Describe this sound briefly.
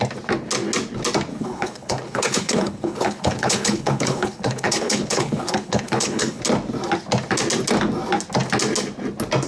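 Drummond Mk2 hand shaper worked by its hand lever, the ram stroking back and forth as the tool cuts across rough steel with the feed engaged.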